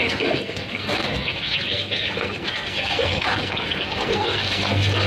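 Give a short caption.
Water running from a hose into a metal basin, splashing and dribbling as clothes are rubbed and sloshed in it by hand, with small clicks and knocks.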